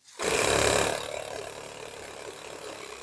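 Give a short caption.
Black and Decker 20V cordless reciprocating saw with a 5 TPI wood pruning blade cutting through a tree branch. A few faint handling knocks come first.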